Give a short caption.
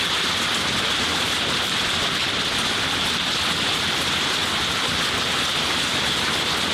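Steady heavy rain pouring down onto a leafy tree, garden plants and lawn: an even, unbroken hiss.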